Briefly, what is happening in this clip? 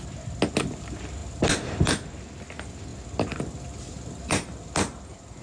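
About twenty irregular sharp knocks and taps of hand tools on metal, a couple ringing briefly, from work on a MerCruiser Alpha One Gen II drive shaft U-joint being reassembled.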